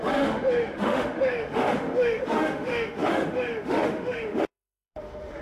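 A team of football players shouting together in unison, a rhythmic chant of about seven short shouts, one every three-quarters of a second, which cuts off suddenly near the end.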